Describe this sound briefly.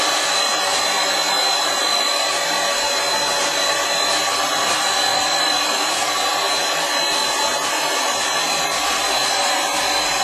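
Handheld electric paint sprayer running steadily while spraying paint onto a cabinet, a blower noise with a steady high whine.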